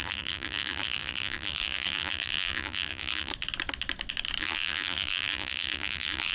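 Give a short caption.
Fast continuous typing on a Matrix 8XV2.0 add custom mechanical keyboard with lubed Moyu Black linear switches, a carbon fibre plate and Hammerworks CRP keycaps.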